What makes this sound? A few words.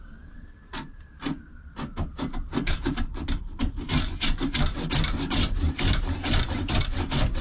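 handsaw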